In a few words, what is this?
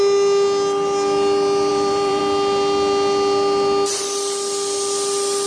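CNC router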